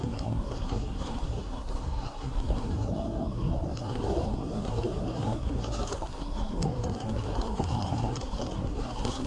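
Wind buffeting the microphone of a handlebar-mounted camera on a bicycle riding a dirt road, over the steady crunch of tyres on loose gravel and the rattle of the bike and its handlebar bag over bumps.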